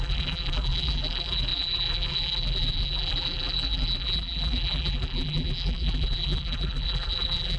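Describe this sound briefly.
Heavy machinery running steadily: a loud, constant low rumble with a high-pitched whine over it.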